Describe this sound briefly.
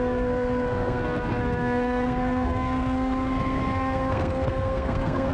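A motorcycle engine running at road speed, with wind rushing over the microphone. The engine's pitch steps down a few times.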